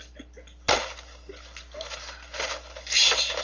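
Cardboard cereal box being handled and jostled: a sharp knock about half a second in, then rustling and crinkling.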